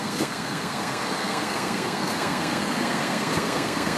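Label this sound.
river water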